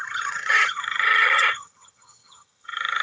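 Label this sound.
green pigeon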